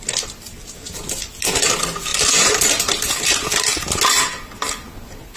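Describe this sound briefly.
Dry food or treats rattling and clattering inside a hanging plastic bottle feeder as a small dog knocks it about, in irregular bursts of clinks and taps.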